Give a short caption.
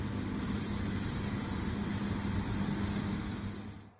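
John Deere combine harvester running close by as it cuts field beans: a steady low engine hum under a loud, even rush of threshing noise.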